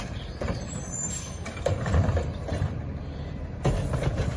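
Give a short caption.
Front-loader garbage truck with a Curotto-Can cart-lifting arm working at the curb.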